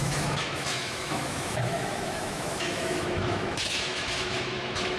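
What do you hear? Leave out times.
Circumferential seam welding machine for LPG gas cylinders at work.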